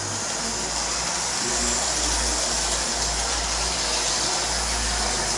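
Model train running on its track: a low rumble of wheels and motor that grows louder about one and a half seconds in as the train passes close by, over a steady hiss.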